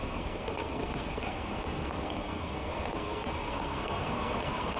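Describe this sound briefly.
Light, scattered clicks and taps of hands working at a car's rear door, over a steady low rumble.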